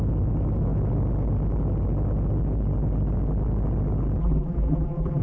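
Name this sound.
truck engine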